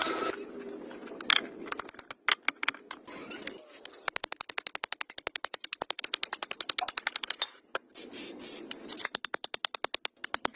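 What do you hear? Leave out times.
A power tool on a socket extension rattles rapidly in long runs as it turns bolts on a rusty tractor hydraulic cover.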